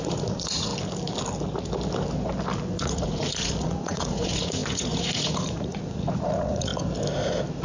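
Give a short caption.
Close-miked eating sounds: mouth smacks, wet chewing and biting of rice and chicken curry eaten by hand, as short sharp clicks scattered throughout over a steady low hum.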